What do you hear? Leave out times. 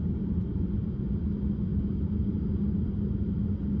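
Cabin noise of a Boeing 787-8 in its climb after takeoff: the steady low rumble of the engines and rushing air, with a steady hum underneath.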